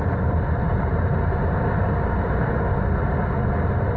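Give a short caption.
Polaris Sportsman 570 ATV under way, its single-cylinder engine running steadily.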